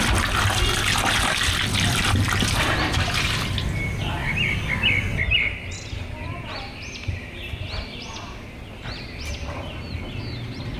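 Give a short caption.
Birds chirping over and over, with a few soft knocks.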